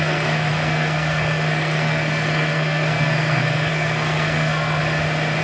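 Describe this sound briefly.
Steady drone of the hydraulic loading system running a fatigue test on a concrete girder, with a strong constant low hum.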